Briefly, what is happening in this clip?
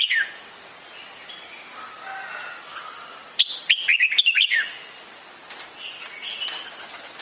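Red-whiskered bulbul singing.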